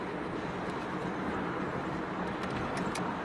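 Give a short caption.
Steady road noise of a car driving along a street at night.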